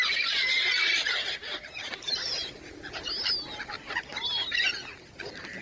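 A flock of gulls calling, many high calls overlapping at first, then thinning to a few scattered single calls after about two seconds.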